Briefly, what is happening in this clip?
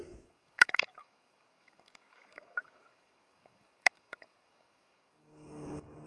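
A few sharp knocks in a near-quiet stretch.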